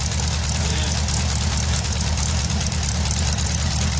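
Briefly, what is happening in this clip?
Air-cooled Volkswagen-type flat-four engine on a test stand idling steadily, its fast even firing pulses loud and unchanging.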